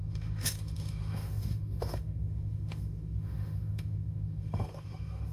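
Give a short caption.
Shot-up aluminium beer cans handled and turned over by hand, giving a few sharp metallic clinks and crinkles, over a steady low hum.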